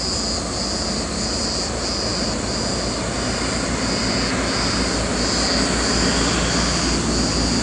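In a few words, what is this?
cicada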